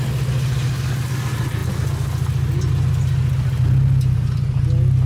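Toyota Tacoma TRD Pro's V6 engine running at low speed as the truck crawls slowly over, a steady low drone that swells slightly about four seconds in.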